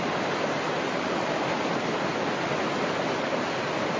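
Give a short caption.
River water rushing steadily over rocks, a loud, even rush.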